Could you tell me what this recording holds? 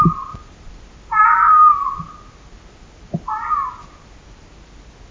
Cri strident et rauque d'un renard, au milieu d'une nuit fraîche de janvier. Saison des amours.
Les commentaires sont aussi les bienvenus :-)
The shrill, hoarse cry of a fox, in the middle of a chilly January night. Love season.
Want to support this sound project?
Many many thanks
animal, cry, field-recording, foret, fox, french, nuit, plainte, renard